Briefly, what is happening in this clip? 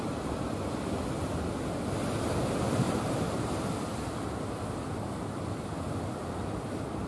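Steady rush of surf and choppy water breaking in a shallow river mouth, with wind on the microphone.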